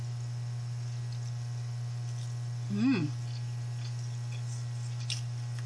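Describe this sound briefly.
Steady low hum throughout.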